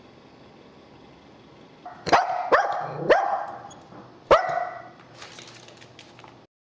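Small shaggy terrier barking: four sharp barks between about two and four and a half seconds in, each falling slightly in pitch.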